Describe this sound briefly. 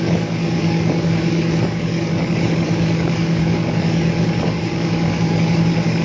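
Twin Yamaha 200 hp outboard motors running steadily at high speed, a speedboat planing across open water with its hull and wake rushing.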